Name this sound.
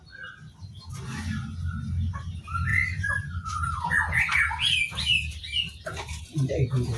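rooster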